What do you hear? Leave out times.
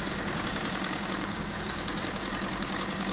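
Citroen 1.6 HDi DV6 diesel engine idling with rapid, even injector ticking and a steady hum. The engine has a leaking injector seal that is letting diesel out.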